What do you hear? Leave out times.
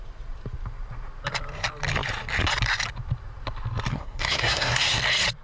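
Scraping and rustling right at a helmet-mounted camera as a climber brushes against rock and leafy branches. Scattered small knocks and a steady low rumble run under it.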